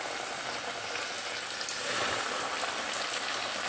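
Breaded chicken wings deep-frying in hot oil: a steady sizzle with fine crackling, swelling a little about halfway through.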